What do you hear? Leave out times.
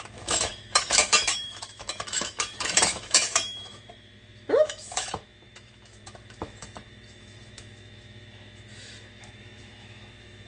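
Hand-cranked stainless steel food mill grinding tomatoes: metal scraping and clinking in irregular strokes as the blade is pressed round over the perforated disc.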